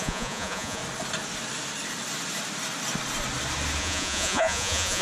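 A utensil stirring sauce in a small saucepan on a portable gas burner, with two sharp taps against the pan near the end, over a steady hiss. A low steady hum like an idling engine comes in about three seconds in.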